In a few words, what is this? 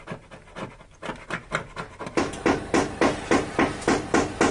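spray gun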